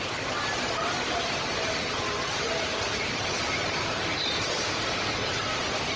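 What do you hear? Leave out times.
Steady, even hiss of rainwater running and dripping after a downpour.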